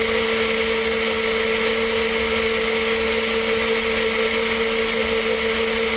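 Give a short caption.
Single-serve personal blender running steadily at an even pitch, blending a liquid fruit smoothie.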